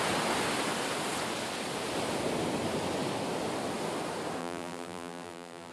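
Sea water rushing and churning, a steady wash of waves and white water, fading out over the last couple of seconds.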